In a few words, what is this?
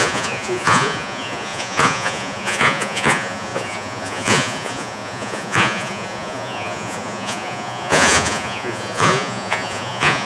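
basketball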